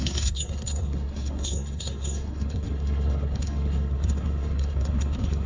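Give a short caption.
LKT forestry skidder's diesel engine running steadily at low revs.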